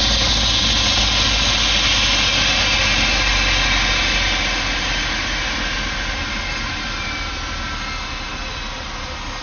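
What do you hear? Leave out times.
Air ambulance helicopter's turbine engine and rotor running on the ground.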